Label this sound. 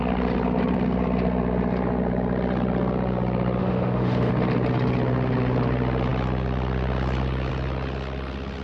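biplane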